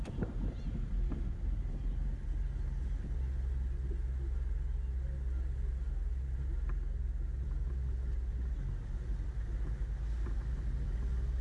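Four-wheel-drive vehicle driving across beach sand: a steady low engine and drivetrain rumble picked up by a camera on its hood.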